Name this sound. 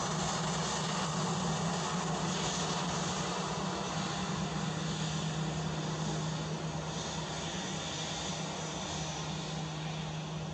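jet airliner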